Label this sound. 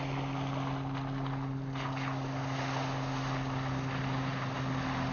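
SUV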